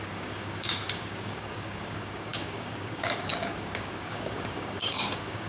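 Scattered light clinks of a metal spoon against glassware and dishes, about seven short sharp strikes, the loudest a quick pair near the end.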